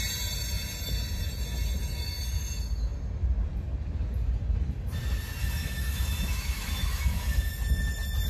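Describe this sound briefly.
Freight cars rolling past with a steady low rumble, their wheels giving off a high-pitched metallic squeal in two long spells.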